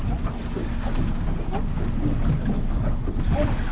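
Wind buffeting the microphone on a fishing boat at sea, a loud steady low rumble.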